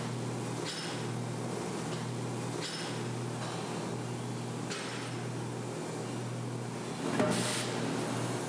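Forging hammer pounding red-hot steel bar into plier halves over a steady machine hum. It strikes about every two seconds, with a much louder blow near the end.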